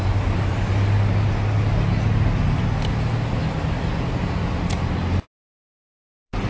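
Steady low rumble of street traffic and engines, with a few faint ticks; the sound cuts out to silence for about a second near the end.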